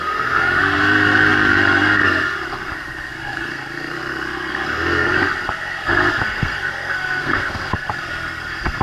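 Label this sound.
dirt bike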